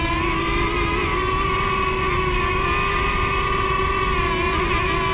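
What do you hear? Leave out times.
Hubsan X4 107C micro quadcopter's motors and propellers whining steadily, heard up close through its own onboard camera, the pitch wavering slightly as the throttle changes.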